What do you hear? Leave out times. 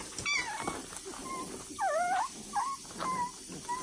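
Young puppies squeaking and whining as they wrestle.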